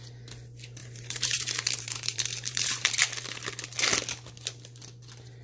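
Plastic-foil wrapper of a Magic: The Gathering booster pack crinkling and being torn open: a burst of crackly rustling and tearing starting about a second in and lasting about three seconds, with a sharp rip near the end of it.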